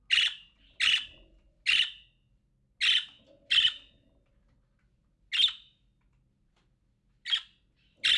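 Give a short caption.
Budgerigar calling.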